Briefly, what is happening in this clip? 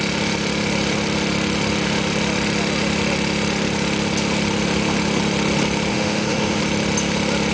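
Small petrol engine running steadily at an even speed.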